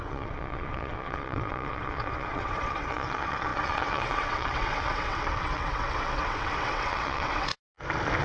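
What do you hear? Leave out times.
Scorpion fish fillets sizzling as they fry in hot oil in a pan.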